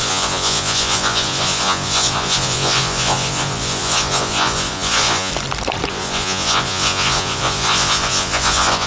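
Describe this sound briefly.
A brush in its packaging being handled, the wrapper rustling and crackling in a dense, unbroken run of small sharp crackles.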